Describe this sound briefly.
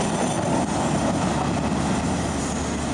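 KTM passenger coaches rolling past close by, their wheels running on the rails.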